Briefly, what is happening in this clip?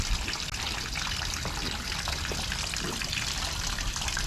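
Steady trickling, running water.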